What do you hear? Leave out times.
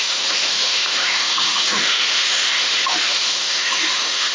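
Duck slices sizzling in a frying pan of rendered duck fat, a steady hiss, broken by a few short clicks and eating noises.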